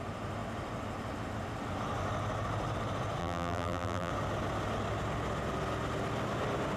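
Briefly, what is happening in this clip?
Diesel train engine running with a steady low hum.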